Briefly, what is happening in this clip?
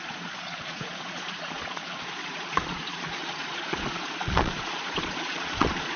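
A steady rush of running water that grows gradually louder.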